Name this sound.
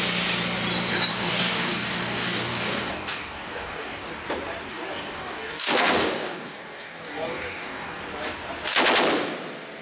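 machine gun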